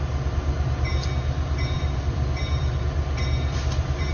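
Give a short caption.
Metra diesel passenger locomotive running close by: a steady, heavy low engine rumble with scattered clicks and knocks.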